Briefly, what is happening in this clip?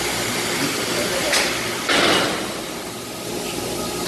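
Industrial machinery running with a steady hiss and hum.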